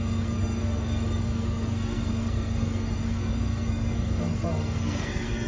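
Mori Seiki MV-40B machining center spindle running steadily at its 8,000 RPM maximum, a very quiet, even hum with a thin high whine.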